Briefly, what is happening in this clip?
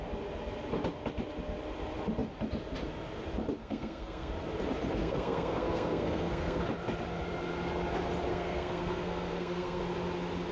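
Seibu 2000 series electric train running.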